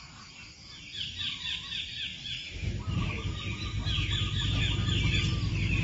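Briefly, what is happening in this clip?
A rooster crowing.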